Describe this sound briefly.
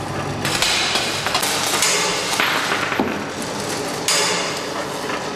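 Rube Goldberg kinetic sculpture running: a busy, irregular stream of mechanical clicks, knocks and rattles.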